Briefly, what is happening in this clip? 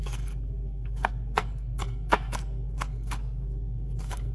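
A kitchen knife chopping an onion on a plastic cutting board.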